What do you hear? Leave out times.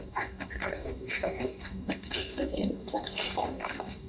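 Close-miked chewing of spicy stir-fried webfoot octopus (jjukkumi): an irregular stream of wet, squishy smacks and clicks from the mouth.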